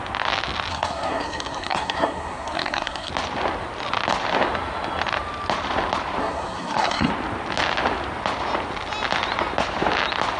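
Fireworks going off: a dozen or so sharp bangs at irregular intervals, with crackling between them.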